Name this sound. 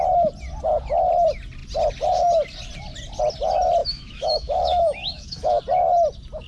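dove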